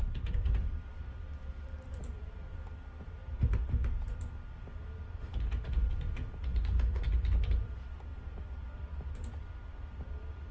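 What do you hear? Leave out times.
Typing on a computer keyboard in three runs of keystrokes separated by short pauses.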